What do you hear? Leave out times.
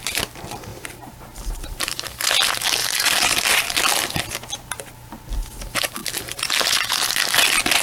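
Shiny trading-card pack wrappers being torn open and crinkled by hand.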